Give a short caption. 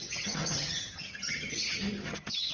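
Guinea pigs and a lorikeet biting and crunching into a fresh apple: a run of short, crisp chewing bursts.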